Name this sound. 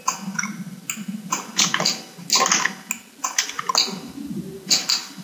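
mouse clicks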